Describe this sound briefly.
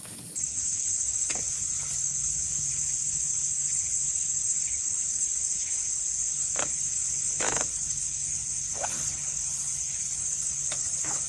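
A steady, high-pitched chorus of crickets, with a few light knocks and clicks as the bicycle is turned over and rolled around.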